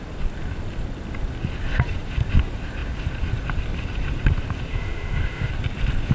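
Bicycle riding over a rough gravel and dirt track: tyre rumble and wind buffeting the microphone, with sharp knocks as the bike jolts over bumps, the two loudest a couple of seconds apart.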